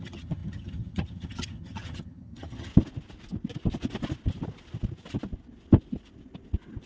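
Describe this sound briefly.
Bedding being handled: a blanket and bedsheet rustled and smoothed and a pillow set in place, with irregular soft thumps.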